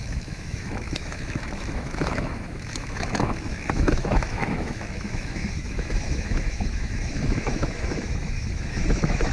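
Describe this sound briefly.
Mountain bike riding downhill over a dirt trail covered in dry leaf litter.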